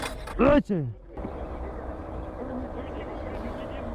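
A short spoken exclamation, then about a second and a half in a fuel dispenser's pump motor starts up as the SP98 nozzle is lifted, running with a steady hum.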